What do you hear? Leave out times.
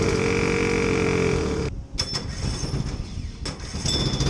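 A small airplane's engine running at speed.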